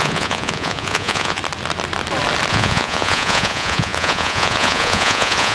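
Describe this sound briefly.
Steady rain falling and pattering on surfaces.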